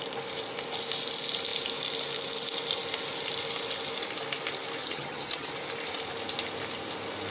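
Sliced onions dropped into hot oil and ghee in a stainless steel pressure cooker, sizzling with a steady crackling hiss.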